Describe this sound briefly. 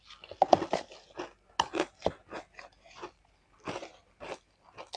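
Ice chunks dusted with matcha powder being bitten and chewed, a quick run of sharp crunches.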